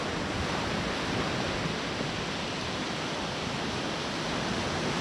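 Sea surf breaking and washing up a sandy beach: a steady rushing wash of waves.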